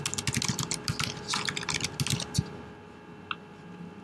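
Typing on a computer keyboard: a quick run of key clicks for about two and a half seconds, a pause, then typing starts again near the end.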